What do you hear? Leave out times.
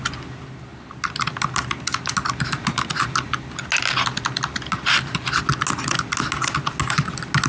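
Typing on a computer keyboard.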